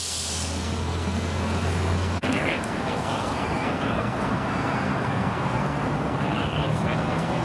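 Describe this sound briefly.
Car engines in a drive-thru lane, idling with a low steady hum and rising in pitch as cars pull forward.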